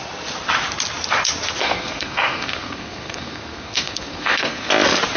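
Knife whittling wood by hand: a few sharp clicks and short scraping strokes, spaced irregularly.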